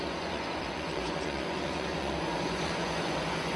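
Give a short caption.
Large John Deere farm tractor's diesel engine running steadily under load as it pulls a tillage implement across a cultivated field.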